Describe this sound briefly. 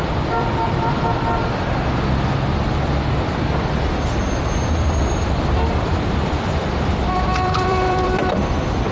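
Car engine and street traffic running steadily.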